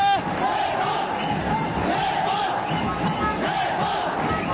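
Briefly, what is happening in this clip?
Large stadium crowd of football fans shouting, many voices overlapping at a steady loud level.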